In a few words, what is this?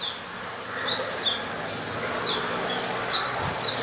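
squirrel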